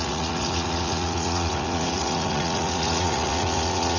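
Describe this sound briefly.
Hot water spraying in shower mode from a RinseKit Pro portable sprayer onto an iced-up evaporator coil to melt the ice: a steady hiss of water. A steady mechanical hum runs underneath.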